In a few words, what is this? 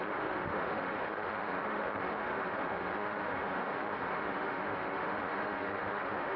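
drone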